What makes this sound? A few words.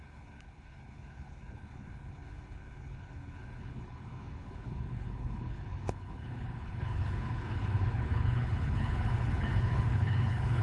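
freight train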